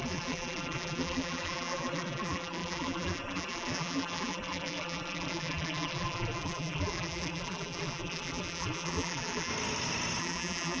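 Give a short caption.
MAN D0826LOH six-cylinder diesel engine of a MAN Lion's Classic city bus running, heard from inside the passenger cabin as a steady, loud drone.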